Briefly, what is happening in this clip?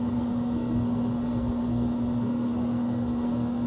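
A steady low hum under outdoor background noise.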